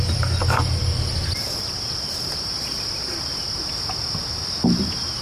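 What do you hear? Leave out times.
Insects trilling steadily in a continuous high buzz, with scattered sharp knocks and taps as wooden floor joists and metal joist brackets are handled.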